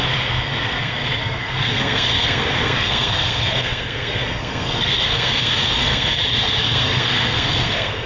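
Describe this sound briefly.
Airflow buffeting the camera microphone of a paraglider in flight.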